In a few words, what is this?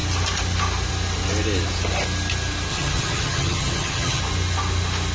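power drill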